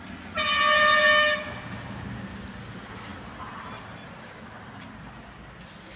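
A vehicle horn sounds once, a steady single-pitch blast of about a second, starting shortly after the beginning, over low steady background noise.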